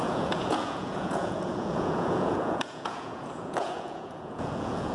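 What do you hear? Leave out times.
Skateboard wheels rolling over concrete, broken by sharp clacks of the board popping, hitting the ledge and landing, several times across the stretch.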